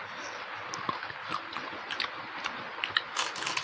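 Close-miked mouth sounds of chewing while eating rice and fish by hand, with small wet clicks from fingers working rice on a plate. There is a short thump right at the start and a cluster of clicks about three seconds in.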